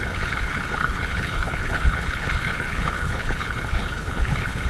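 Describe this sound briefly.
Mountain bike rolling along a gravel park path: steady tyre and riding noise with wind on the microphone, and scattered small clicks and rattles from the bike.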